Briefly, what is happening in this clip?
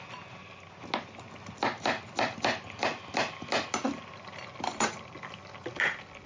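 Kitchen knife slicing vegetables on a wooden cutting board.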